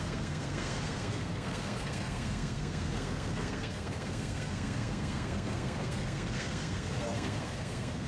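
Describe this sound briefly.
Freight train cars rolling steadily past, a continuous loud rumble with the clickety-clack of wheels over the rail joints.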